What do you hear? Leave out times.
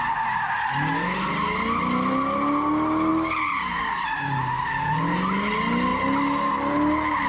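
1950s Ford F-100 pickup on a Crown Victoria Police Interceptor chassis doing donuts: its rear tyres squeal steadily as they spin on concrete.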